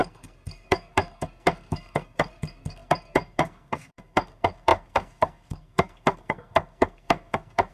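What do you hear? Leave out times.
Kitchen knife mincing garlic on a thick round wooden chopping block.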